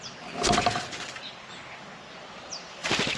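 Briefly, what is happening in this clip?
Friarbirds at a birdbath: a few sudden bursts of wing-flapping.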